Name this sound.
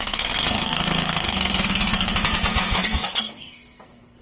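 lawn mower engine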